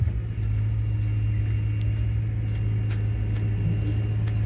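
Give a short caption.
Heavy diesel engines working: a steady low engine note.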